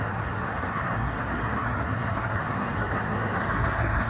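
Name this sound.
truck engine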